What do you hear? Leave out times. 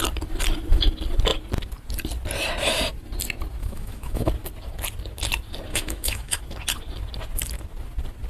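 Close-miked mouth sounds of a person chewing a mukbang meal of spiced chicken feet, rice and young jengkol eaten by hand: wet crunching and sharp mouth clicks keep up throughout.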